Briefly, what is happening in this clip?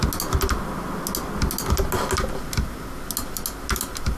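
Computer keyboard keys and mouse buttons clicking.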